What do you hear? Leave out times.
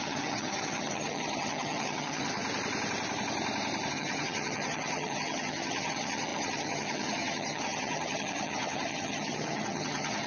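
Kirloskar Mega T 15 power tiller's single-cylinder diesel engine running steadily, driving the sprayer pump that feeds a hose spraying sanitiser.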